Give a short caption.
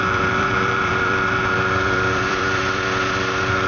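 Paramotor engine and propeller running steadily in flight.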